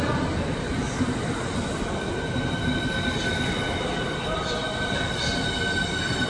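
Southeastern Class 395 Hitachi electric multiple unit moving along the platform: a steady rumble of wheels on rail with a high whine held on a few steady pitches.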